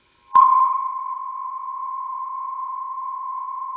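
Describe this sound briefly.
Emergency Alert System tornado warning opening.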